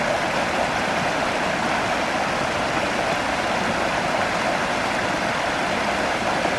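Shallow creek water rushing over rocks and small rapids in a steady, unbroken rush.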